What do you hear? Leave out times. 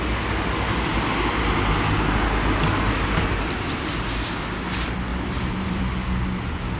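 Street traffic: cars passing one after another.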